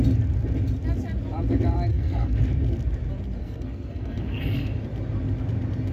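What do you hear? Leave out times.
Steady low rumble of a moving passenger train heard from inside the coach, with people talking in the background.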